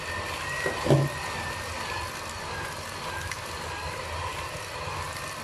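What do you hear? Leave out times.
Electric hand mixer running steadily with a slightly wavering whine, its beaters churning thick cake batter in a bowl.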